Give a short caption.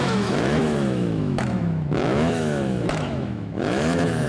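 Performance car engines revving and accelerating as cars drive off one after another, the revs rising and falling over and over with several engines overlapping.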